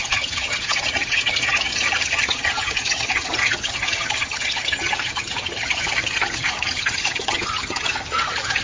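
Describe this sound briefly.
Water falling and splashing steadily onto the surface of a small garden pond, a continuous trickling patter.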